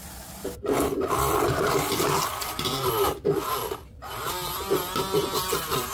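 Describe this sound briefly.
A metal spoon clicks and scrapes on a nonstick egg pan as potato batter is spread into the oiled cups, over faint sizzling oil.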